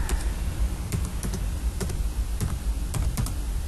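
Computer keyboard keys clicking as a word is typed, about a dozen separate, unevenly spaced keystrokes.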